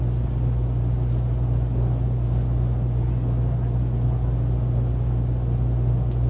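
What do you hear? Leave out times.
A steady low hum runs throughout.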